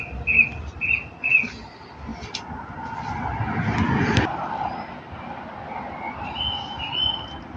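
Small birds chirping: a quick run of four short high chirps at the start, and a few more calls near the end. In between, a rush of noise builds over a couple of seconds and cuts off sharply about halfway through.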